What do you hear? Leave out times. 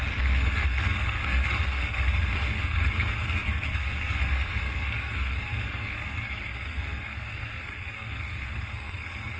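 Motorcycle riding at road speed, heard from a camera mounted on the bike.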